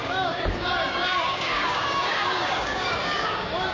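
Crowd of fight spectators shouting over one another, many voices calling out at once, with a short low thud about three quarters of half a second in.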